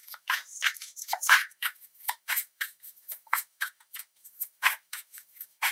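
Tarot cards being handled in the hands: a run of short, soft papery flicks and scrapes, about three or four a second.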